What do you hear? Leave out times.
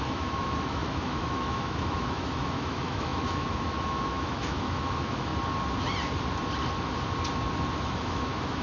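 Fukuoka City Subway 2000-series car standing still at a platform, its onboard equipment giving a steady low hum and rumble. A thin whine near 1 kHz keeps cutting in and out.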